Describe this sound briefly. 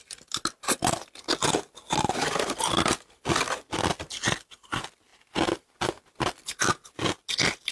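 Hard ice being bitten and chewed.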